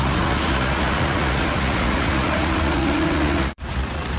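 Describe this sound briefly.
City street traffic heard from a car: engines and road noise.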